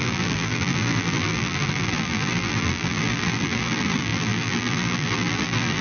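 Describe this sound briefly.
Steady rushing of a swollen, muddy river in flood, water churning over boulders.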